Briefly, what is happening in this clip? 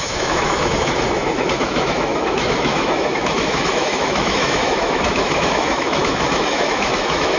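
Steam locomotive Tangmere, a Bulleid Battle of Britain class Pacific, passing at speed through a station with its train of coaches.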